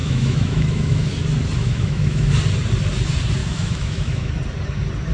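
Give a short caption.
Steady low outdoor rumble.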